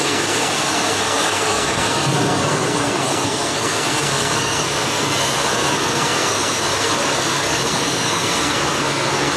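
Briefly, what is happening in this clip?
Electric arc welding on the steel base of a ship's mooring bollard: a steady, even hiss of the arc that never breaks off.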